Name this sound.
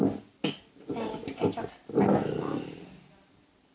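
jar and knife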